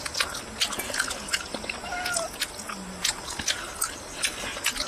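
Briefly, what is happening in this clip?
Close-up eating sounds: wet chewing and lip-smacking on a cooked chicken head, a run of sharp, irregular mouth clicks.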